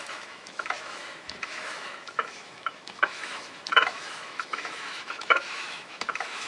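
A cloth shop rag scrubbed over a lap held in a lathe chuck, wiping off the oily lapping compound: a rustling rub with irregular sharp clicks and taps, the loudest about three and a half and five seconds in.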